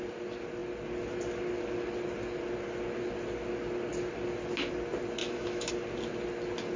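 Drinking from a plastic soda bottle: faint gulps and swallows over a steady hum in the room, with a sharp click about four and a half seconds in as the bottle comes down.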